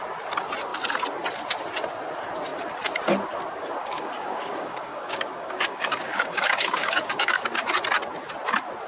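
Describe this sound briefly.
Plastic packaging being handled: a clear plastic tray and its film wrapping crackling and clicking as a model railway coach is taken out of its box.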